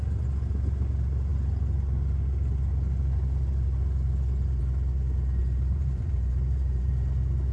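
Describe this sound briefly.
A side-by-side buggy's engine running with a steady low drone as it drives along a dirt farm track.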